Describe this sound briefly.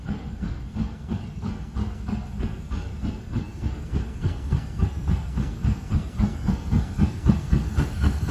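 Steam tank locomotive hauling a passenger train and working hard.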